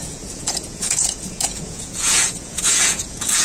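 Kitchen knife cutting into watermelon flesh: a few light clicks, then three short scraping strokes about two-thirds of a second apart.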